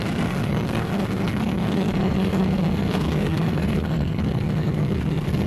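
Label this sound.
rocket engine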